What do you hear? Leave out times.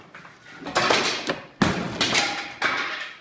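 Irregular bursts of knocking and clattering, about a dozen in all, separated by quiet gaps.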